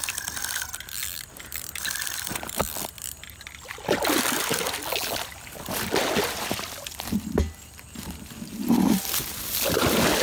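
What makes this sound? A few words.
fishing reel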